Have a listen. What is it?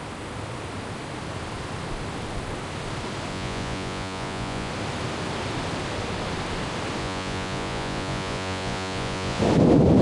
The sound of a distant thunderstorm. Please write in the comments where you used this sound. Thanks!
clouds, electricity, field-recording, lightning, nature, noise, phenomena, rain, rumble, sparks, storm, Thunder, thunderstorm, weather